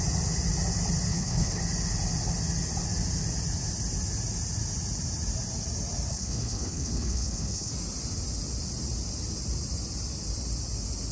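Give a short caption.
Cicadas singing: a steady, high-pitched chorus drone that goes on without a break, over a low background rumble.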